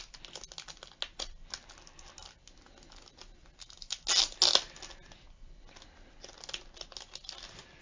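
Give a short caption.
Plastic wrapper on a pack of trading cards crinkling as gloved hands work it open. There are many faint crackles throughout.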